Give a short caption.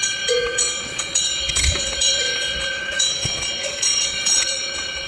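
Cowbell on a grazing cow's neck strap clanking irregularly, many rapid strikes ringing on top of one another.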